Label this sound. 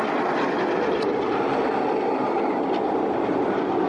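roller coaster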